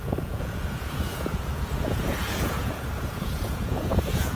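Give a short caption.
Wind buffeting the microphone on a moving Honda Activa scooter: a heavy, fluttering rumble over the scooter's running engine and tyre noise, with a few brief sharper rushes.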